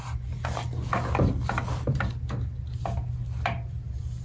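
Light clicks and scrapes of metal parts being handled as the old distributor is worked loose and lifted out of a small-block Chevy V8, with two sharper clicks about a second and a half and three and a half seconds in, over a steady low hum.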